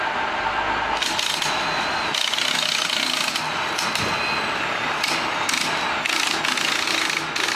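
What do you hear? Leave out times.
Utility digger derrick truck's engine running steadily, with intermittent short clanks and a couple of brief squeals.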